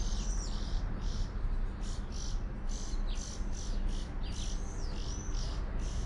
Corso Roma, Serra De Conti AN, Italia - traffic and birds
ambience of the street, cars, ape piaggio, birds, swallows.
(Binaural: Dpa4060 into Shure FP24 into Sony PCM-D100)